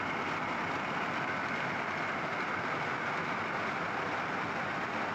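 Weaving loom running at speed, a loud steady mechanical din.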